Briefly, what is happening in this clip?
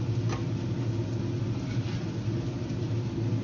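A spatula scraping and tapping against a frying pan and plate as scrambled eggs are served, a few short clicks over a steady low hum.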